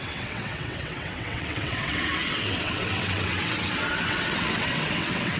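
Background road traffic: a steady low hum under a wash of noise that swells over the middle few seconds as a vehicle passes.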